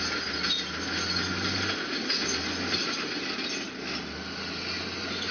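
Crawler bulldozers working: engines running with the metallic clank and squeal of steel tracks, over a low rumble that comes and goes every second or two.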